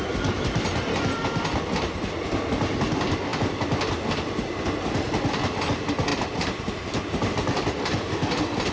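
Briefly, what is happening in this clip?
Old ICF passenger coaches of a long express train rolling past close by: a steady, loud rumble with wheels clattering over the rail joints.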